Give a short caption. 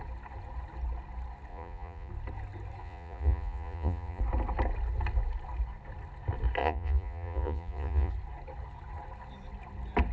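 Wind buffeting the microphone and water rushing along the hull of a small racing sailboat under way, a steady low rumble and wash. A few sharp knocks come late on.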